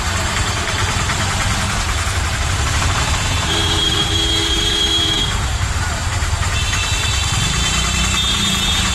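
Auto-rickshaw engine running amid traffic noise, heard from inside the cab. A vehicle horn sounds for about two seconds around three and a half seconds in, and more horns sound near the end.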